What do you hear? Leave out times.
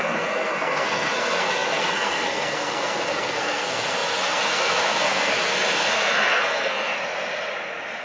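Airbus Helicopters H130 with its Turbomeca Arriel 2B1 turboshaft engine, its rotor and turbine running at climb power as it flies overhead.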